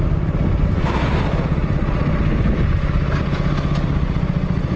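KTM RC 125's single-cylinder engine running at low revs as the motorcycle rolls slowly up to a fuel pump and stops, with a brief rush of noise about a second in.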